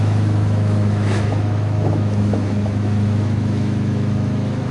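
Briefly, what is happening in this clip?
A steady low mechanical drone, like a motor running, swelling and fading slightly.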